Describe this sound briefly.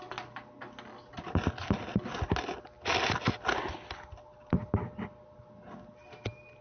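About a dozen sharp, irregular knocks and taps.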